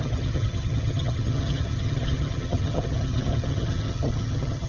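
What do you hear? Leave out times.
Adventure motorcycle engine running steadily as the bike rides over a rough, rocky dirt track, with frequent rattles and knocks from the bike over the uneven ground.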